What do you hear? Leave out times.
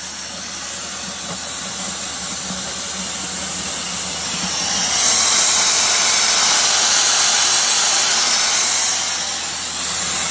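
Compressed-air-driven Spillrite drum vacuum running as its hose sucks fluid out of a drum.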